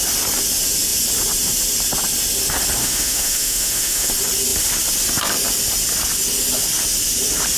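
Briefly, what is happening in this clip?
Pressure cooker venting steam in a steady hiss, with scattered short clicks and rustles from a plastic citrus peeler working through orange peel and being handled.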